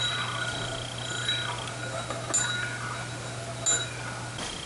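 A metal spoon clinking against a ceramic bowl three times, each clink ringing briefly, over a faint low hum that stops about four and a half seconds in.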